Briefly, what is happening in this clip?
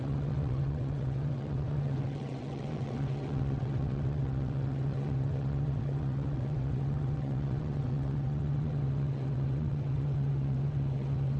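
Light helicopter in cruise flight heard from inside its cabin.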